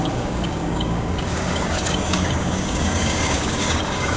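Car engine idling, heard from inside the cabin of the stationary car as a low, steady hum, with faint ticks at an even pace about two to three a second.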